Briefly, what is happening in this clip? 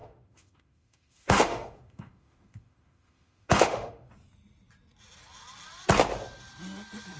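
Eight sharp gunshots echoing in an indoor range, irregularly spaced.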